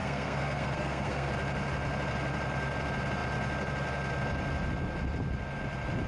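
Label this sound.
diesel engine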